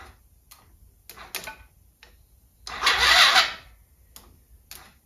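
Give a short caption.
Scattered light clicks and rattles of hands and a tool working at a small ATV engine.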